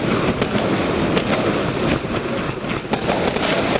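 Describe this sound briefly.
A 116-shot category F3 fireworks cake firing in a rapid, unbroken volley.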